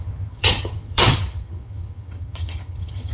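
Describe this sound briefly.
Paper and small objects handled on a desk.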